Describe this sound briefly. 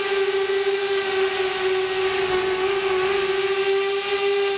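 Mini quadcopter's electric motors and propellers whining steadily, heard up close from the drone's onboard camera.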